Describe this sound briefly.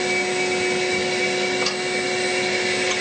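A few light metal clinks.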